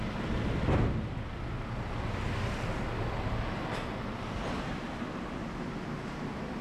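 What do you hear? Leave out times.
Steady outdoor noise of a rainy street: traffic on a wet road.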